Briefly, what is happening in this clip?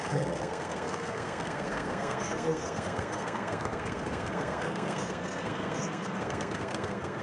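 Model freight train cars running past on the layout track close by, a steady rumble of wheels on rail.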